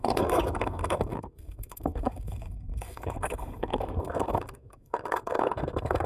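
Handling noise from a Heil PR40 microphone being worked on by hand and with a screwdriver at its pop-filter mount: irregular scraping, clicks and rubbing of metal parts, picked up close through the mic itself, with two short pauses.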